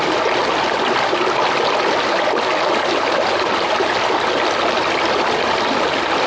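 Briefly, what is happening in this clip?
Small stream flowing steadily, a continuous rush and trickle of running water.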